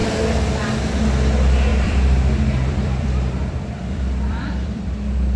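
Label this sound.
motor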